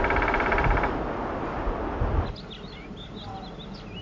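A woodpecker's rapid rattle of about fifteen even pulses lasting about a second. From about two and a half seconds in, faint high bird chirps follow.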